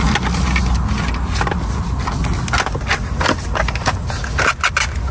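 Plastic backing cover of a carbon fibre steering wheel being handled and fitted: scattered light clicks and knocks, with a quick cluster of them about four and a half seconds in, over a steady low hum.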